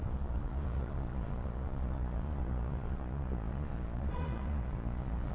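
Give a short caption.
Steady city traffic noise, a constant low rumble of cars and buses from the street and the elevated roadway overhead.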